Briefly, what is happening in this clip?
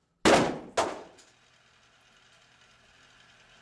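Glock 34 9mm pistol fired about a dozen times at an unhurried pace, each shot a sharp crack with a ringing tail off the walls of an indoor range.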